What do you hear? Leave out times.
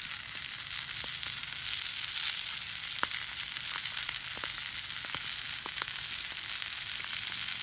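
Rib eye steak sizzling in oil in a steel frying pan: a steady high hiss that starts suddenly as the steak hits the hot pan, with scattered small pops.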